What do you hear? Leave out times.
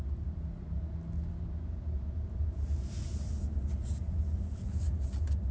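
Low, steady road and engine rumble of a moving car, heard inside the cabin from the back seat.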